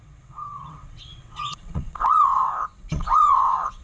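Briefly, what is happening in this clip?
Zebra dove (perkutut) cooing.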